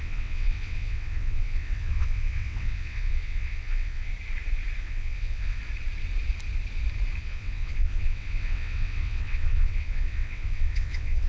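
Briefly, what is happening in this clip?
Mountain bike being ridden on a dirt trail, with a steady low rumble of wind on the microphone.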